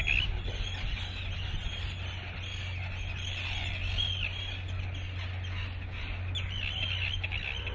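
A chorus of seabirds calling: many short, high, arching calls overlapping, with a quick run of ticking calls in the first half-second and a steady low rumble beneath.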